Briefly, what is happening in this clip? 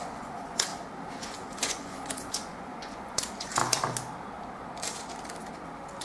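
Brown pattern paper rustling and crackling under the hands as the pieces are smoothed and taped down, in irregular small crinkles and clicks.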